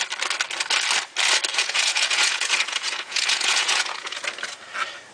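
Crinkling and rustling of a metallic anti-static bag as a hard drive is pulled out of it. The crackle thins out and fades over the last second or so.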